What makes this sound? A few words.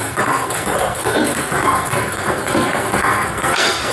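table tennis ball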